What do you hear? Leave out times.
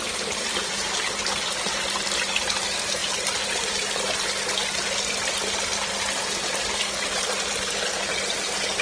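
Water running and trickling steadily during a water change in a snail breeding pond.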